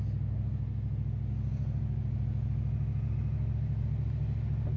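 Holden VH Commodore HDT Group Three's V8 engine running at a steady speed, a low, even drone heard from inside the car's cabin.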